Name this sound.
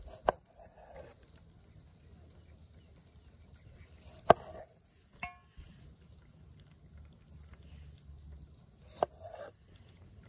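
knock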